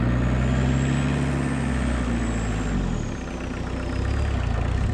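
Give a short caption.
Engine of a homemade 4x4 tractor running as it drives and manoeuvres, its revs rising and falling several times, with a high whine that rises and falls along with the revs.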